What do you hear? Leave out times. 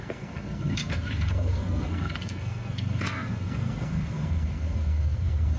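1:38 diecast toy excavator truck rolled by hand across a tabletop: low rumbling in several stretches, broken by a few sharp clicks and knocks of the toy being handled.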